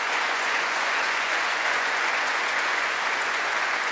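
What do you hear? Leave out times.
Crowd of legislators applauding, breaking out at once and holding steady.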